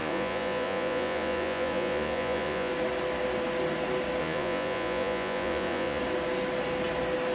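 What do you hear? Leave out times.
Steady machine hum with a held mid-pitched tone.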